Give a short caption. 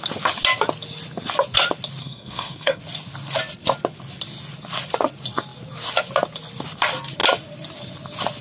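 Paratha dough being kneaded by hand in a bowl.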